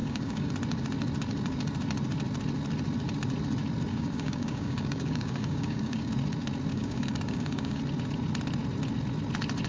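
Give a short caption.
Laser engraver running while it engraves a pine board: a steady, even low hum from the machine's fans and gantry.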